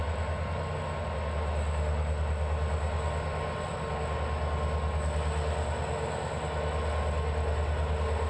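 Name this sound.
diesel locomotive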